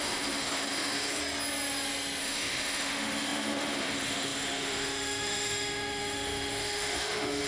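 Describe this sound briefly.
Align T-Rex 500X electric RC helicopter flying fast passes: a steady motor and rotor whine whose tone sweeps up and down several times as it goes by.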